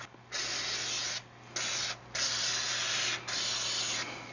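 Aerosol spray can fired through a red extension straw in four short bursts of hissing spray, each about half a second to a second long, onto the M10X rifle's bolt and bolt carrier to clean them.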